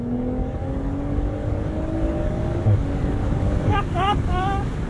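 BMW Z4 M40i's turbocharged inline-six accelerating hard through the gears with the top down. Its note climbs steadily, and at the start and about two and a half seconds in it drops sharply on an upshift, each marked by a short thump.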